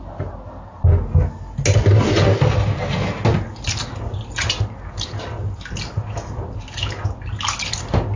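A plastic bowl knocks down into a stainless steel sink about half a second in. Then hands swish and rub soaked beans in the bowl of water, with many small splashes and clicks, as the beans are scrubbed to loosen their skins.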